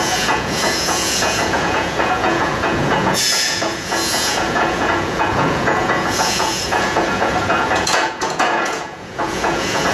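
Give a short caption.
Metal-cutting machinery running.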